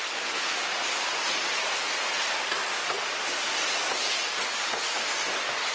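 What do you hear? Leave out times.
Steady machinery din of a car assembly line, a continuous hiss and rumble with occasional light knocks.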